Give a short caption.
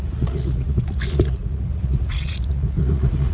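Steady low rumble on the water, with scattered sharp splashes and knocks around a kayak.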